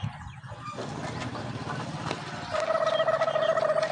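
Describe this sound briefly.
Small motorcycle engine running as the bike rolls up slowly.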